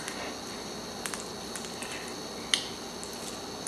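Hot frying oil in a cast-iron pot crackling faintly, with a few light ticks and one sharper pop about two-thirds of the way through.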